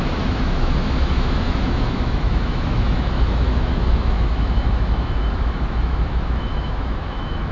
Qianjia Rd., East Dist., Hsinchu City - Under the elevated fast road
Under the elevated fast road, Traffic sound, Binaural recordings, Sony PCM D100+ Soundman OKM II